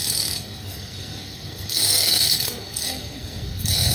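Sledgehammer blows on the brickwork at the base of a water tower, heard from a distance. There are three strikes about two seconds apart, each a short harsh noise.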